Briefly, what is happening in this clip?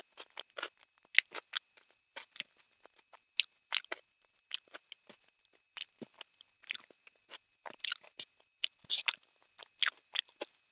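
Close-miked eating of rice and chicken curry by hand.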